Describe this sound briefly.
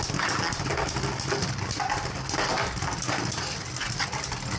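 Two Beyblade Burst spinning tops, one of them Prominence Phoenix, whirring across a plastic stadium floor with a dense run of rapid clicks and clatter.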